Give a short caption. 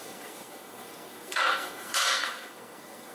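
Sharp metallic clinks and knocks from hand tools and parts being handled at a motorcycle's front end: four separate strikes.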